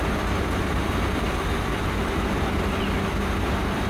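Steady low rumble and drone of the ferry's diesel engines heard on deck while the ship is underway, with no breaks or changes.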